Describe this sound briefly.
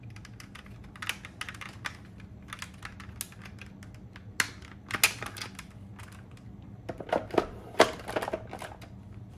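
Irregular clicks, taps and knocks of hard plastic being handled: toy RC motorcycles and their display stands picked up, turned over and set down on a plastic-sheeted table.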